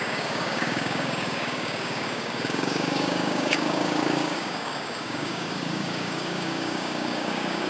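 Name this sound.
rumble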